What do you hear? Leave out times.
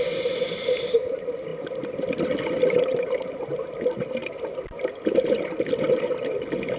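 Underwater sound of a scuba diver breathing through a regulator.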